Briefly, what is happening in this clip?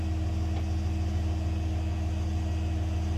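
Big forklift engine running steadily, driving the hydraulic lift as it raises a heavy mast rail: a loud, even low hum with a few steady higher tones and no change in pitch.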